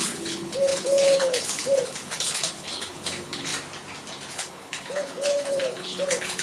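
A dove cooing twice, each time a three-note phrase of a short note, a long arched note and a short note. Faint crinkling of a small plastic bag being handled runs underneath.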